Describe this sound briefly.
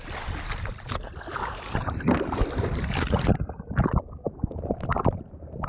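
Water splashing and sloshing close to the microphone in a long run of irregular splashes, as someone wades through shallow seawater working a fishing net.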